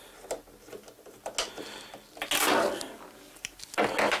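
Hand handling noises at a longarm quilting machine's carriage: a short scraping rustle about halfway through, then a few sharp clicks near the end as hardware for the rear-wheel channel lock is handled.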